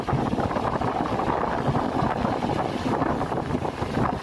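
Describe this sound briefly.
Steady road and wind noise of a car driving on a wet road, heard from inside the car, with wind buffeting the phone's microphone.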